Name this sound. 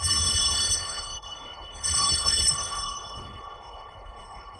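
altar bells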